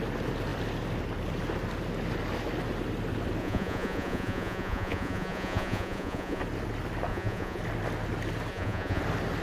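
Boat under way on open water: a steady rush of water and wind, with a low steady engine hum underneath.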